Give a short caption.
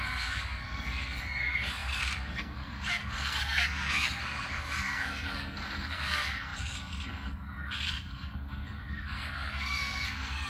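A flock of parakeets roosting in a tree, squawking and screeching non-stop, with many harsh calls overlapping into a dense chatter.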